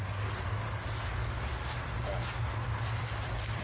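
Steady wind rumble on the microphone, with footsteps through grass as the camera is carried across a field.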